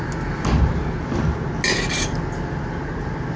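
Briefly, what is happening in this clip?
A steel ladle clinking and knocking against an aluminium pressure cooker: about half a dozen irregular metal clinks.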